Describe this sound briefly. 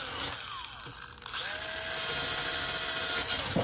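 Electric hand drill with a 1/8-inch bit boring a row of small holes in a wooden model-airplane fuselage side.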